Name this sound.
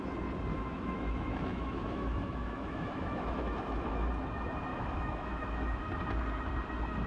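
miniature train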